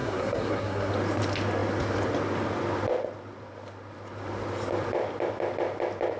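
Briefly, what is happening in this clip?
Wet squishing and chewing of rice and curry being eaten by hand, over a steady hiss and low hum.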